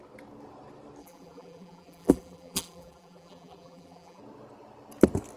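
A few sharp clicks from a small toy being handled, two in the middle and a quick double click near the end, over a faint steady hum.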